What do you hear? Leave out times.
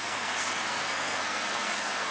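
Heavy diesel truck engine pulling hard up a steep grade, a steady low drone. After a cut, quieter traffic passes with a short run of horn toots.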